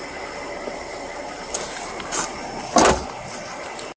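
A patrol car's rear door slammed shut once, a loud, short bang about three seconds in, over a faint steady background.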